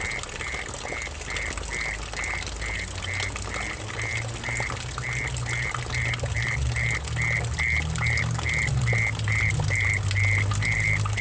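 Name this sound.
mole cricket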